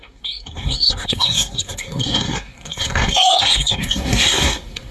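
Dog vocalizing in answer to its owner: high, gliding whines and yowls mixed with low grumbling, in two bouts, the second and louder one starting about three seconds in.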